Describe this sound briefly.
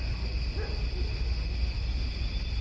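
Distant dog barking in short calls.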